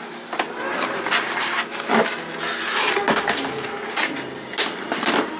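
Handling noise from a plastic tub and a cardboard shipping box: scattered clicks and knocks, the sharpest about three seconds in and again near five seconds, with rustling in between.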